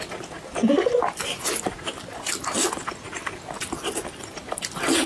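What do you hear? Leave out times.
Close-up eating sounds: wet chewing, sucking and lip smacking on a braised deboned pig's trotter.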